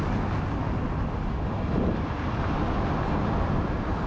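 Steady rumble of a car driving along a road: engine and tyre noise.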